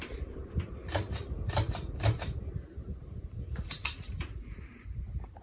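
Sharp clicks from a Hunter Waldon ceiling fan's pull-chain switch and its chain, several in quick succession between a half and two seconds in and twice more around three and a half seconds in, over a low rumble of moving air on the microphone.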